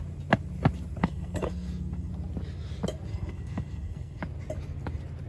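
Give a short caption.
Steady low hum of a standing Chiltern Railways locomotive-hauled train at the platform.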